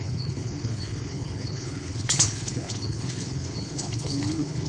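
Forest ambience: a short, high chirp repeating evenly about every two-thirds of a second over a steady low hum, with one sharp snap a little over two seconds in.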